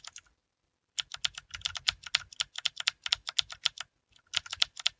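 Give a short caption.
Redragon mechanical keyboard being typed on. A few separate keystrokes come first.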